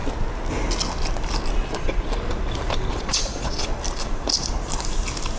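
Close-miked eating of seasoned skewered food: chewing and biting with many small, sharp wet mouth clicks and smacks, starting about half a second in and coming thicker in the second half.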